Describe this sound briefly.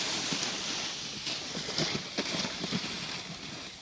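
Footsteps crunching on snow, a series of uneven soft steps.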